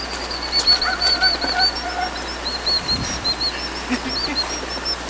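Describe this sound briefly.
Birds calling.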